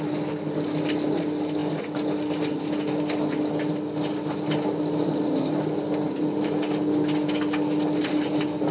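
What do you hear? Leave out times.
Stainless-steel drum chicken plucking machine running: a steady motor hum with an irregular clatter as the birds tumble against the plucker fingers.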